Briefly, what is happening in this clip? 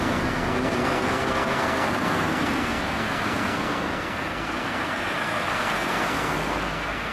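A 400cc inline-four motorcycle with a WR'S aftermarket exhaust is revved several times at standstill, the pitch rising and falling with each blip.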